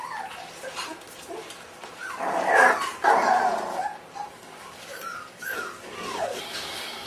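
Five-week-old Brittany puppies play-fighting, giving short high-pitched whines and yelps. The loudest stretch is a noisy burst about two seconds in, and a falling whine comes near the end.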